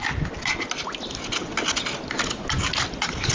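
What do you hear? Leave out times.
A cleaver blade scraping and clicking against the shell of a freshwater mussel.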